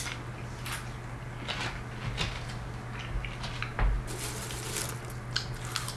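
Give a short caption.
Hand rummaging through popped popcorn in a stainless steel bowl and a man chewing a crunchy mouthful, in scattered small crackles and clicks.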